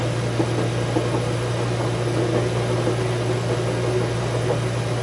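Steady low hum and hiss inside a 24 series sleeper-train compartment. Another train passes faintly beyond the closed window.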